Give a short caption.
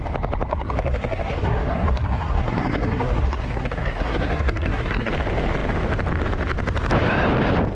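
Wind rushing and buffeting over a GoPro action camera's microphone during a skydive. It is a loud, steady roar that surges briefly a few times.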